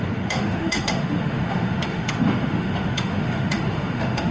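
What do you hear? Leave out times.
Chopsticks clicking and tapping against a ceramic-coated non-stick frying pan while stirring strips of bell pepper.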